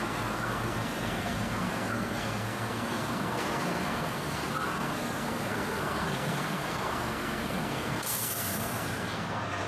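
Steady background din of machinery and faint voices, with a short hiss of compressed air venting from the pneumatic heat press about eight seconds in.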